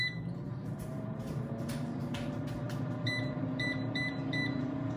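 Power XL air fryer: a beep as the control panel is pressed, then its fan motor starting and running with a steady hum that rises slightly in pitch, and a quick run of about five beeps from the touch buttons about three seconds in.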